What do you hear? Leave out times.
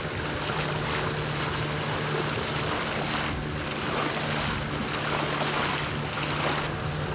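A boat's motor running steadily under way, with water rushing along the hull and wind noise on the microphone.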